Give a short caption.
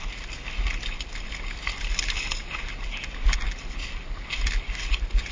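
Mountain bike riding over a gravel road: tyres crunching on loose stones, with many small rattles and clicks from the bike and wind rumbling on the microphone.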